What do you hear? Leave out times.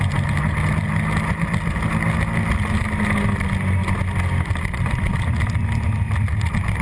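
A racing Suzuki SV650's 645 cc V-twin engine, heard from on the bike with wind rush. Its note stays lower and wavers through a leaned-over corner.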